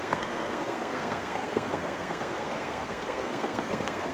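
Steady rushing noise, with a few faint light clicks.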